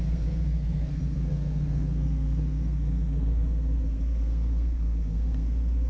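The truck's rebuilt 360 cubic-inch V8 idling steadily, a low, even engine sound that cuts in suddenly at the start.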